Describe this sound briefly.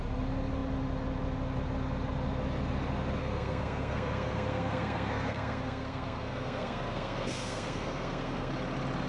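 Heavy truck's diesel engine started: four high warning beeps sound first.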